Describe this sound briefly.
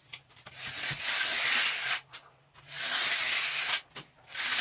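Wooden screed board being sawed back and forth across the forms to strike off wet concrete.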